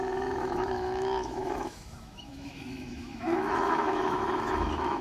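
Camel calling during mating: a long, pitched bellow lasting about two seconds, a short pause, then a second long bellow starting about three and a half seconds in.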